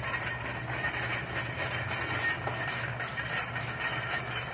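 Loud shopping cart rattling continuously as it is pushed along a store aisle, over a steady low hum.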